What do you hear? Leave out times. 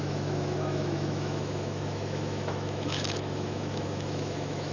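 A steady low electrical or machine hum, with a few faint clicks and scrapes scattered through it.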